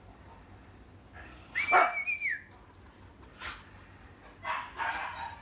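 Newborn puppy crying while being handled: one high, thin, wavering whine about one and a half seconds in that drops in pitch at its end, then shorter, rougher cries near the end.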